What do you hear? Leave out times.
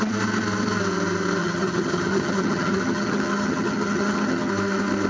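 Traxxas Aton quadcopter's electric motors and propellers buzzing loudly and steadily, close to the on-board camera.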